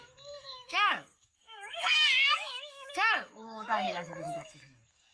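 Young children's high-pitched voices: a series of short calls and squeals that rise and fall in pitch, with brief pauses between them.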